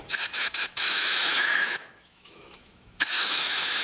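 Aerosol spray can sprayed into a brake wheel cylinder's bore: a few short puffs, then two steady one-second hisses with a pause between them. At the start a drill-driven cylinder hone winds down.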